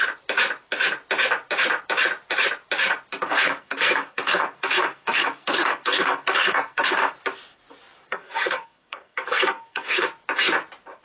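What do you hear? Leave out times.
Metal hand plane taking repeated shavings off a dense Brazilian bulletwood handle blank, one scraping swish per stroke.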